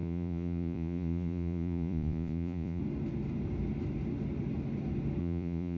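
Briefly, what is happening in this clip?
Inside an airliner cabin while taxiing: the jet engines at low taxi thrust make a steady low rumble with a steady low hum beneath it.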